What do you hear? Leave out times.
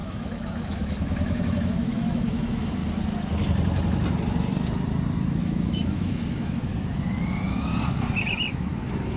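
Road traffic on a bridge: vehicle engines and tyres running steadily, with horns honking.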